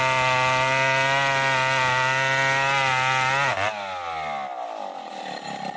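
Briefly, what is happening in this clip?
Chainsaw cutting into the base of a standing tree trunk at full throttle, its engine note dipping briefly under load in the cut.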